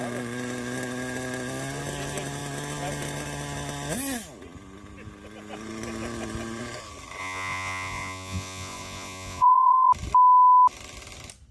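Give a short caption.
1/8-scale nitro RC buggy engine revving.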